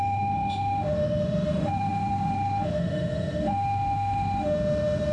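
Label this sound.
crossing alarm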